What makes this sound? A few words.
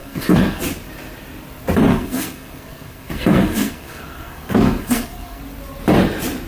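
body thud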